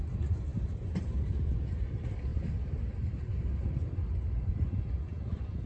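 CSX freight train of tank cars rolling past: a steady low rumble of steel wheels on the rails, with a few brief sharp clicks from the trucks and track.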